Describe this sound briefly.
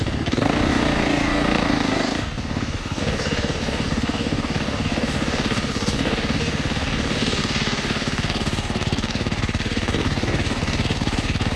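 Dirt bike engine running under load on a muddy trail, heard from on the bike, its pitch rising and falling with the throttle in repeated revs.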